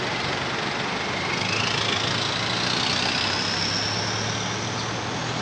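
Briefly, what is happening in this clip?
Steady road traffic noise.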